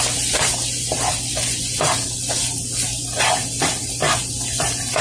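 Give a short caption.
Sliced mushrooms, onion and garlic sizzling in oil in a frying pan.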